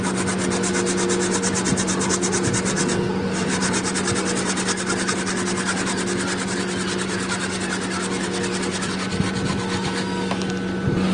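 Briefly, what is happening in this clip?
Hand saw with a long narrow blade cutting by hand through an old hardwood railway sleeper, a fast, steady rasp of back-and-forth strokes.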